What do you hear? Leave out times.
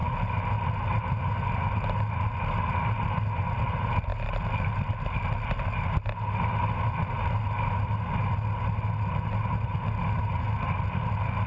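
Steady wind rush and road noise from a road bicycle riding at about 24 mph on asphalt, heard through a bike-mounted camera's microphone, with a constant low rumble.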